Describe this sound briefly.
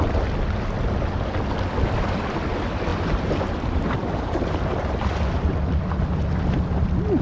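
Small harbour waves lapping and washing over a rock ledge, with wind rumbling on the microphone.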